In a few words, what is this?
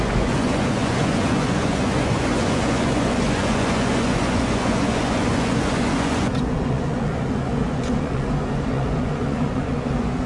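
ship launch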